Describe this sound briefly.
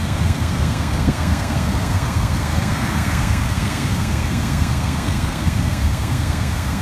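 Heavy storm surf breaking and churning steadily, mixed with a deep rumble of wind on the microphone.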